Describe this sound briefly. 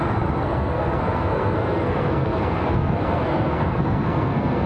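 ICE high-speed train approaching on the track, a steady rumbling noise that slowly grows louder.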